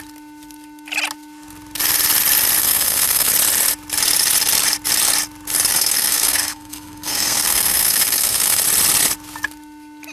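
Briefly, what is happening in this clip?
A lathe chisel cutting into a spinning, out-of-round green-wood blank.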